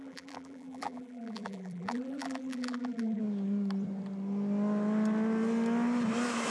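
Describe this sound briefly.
Tuned Mitsubishi Colt MIVEC hatchback driving toward and past.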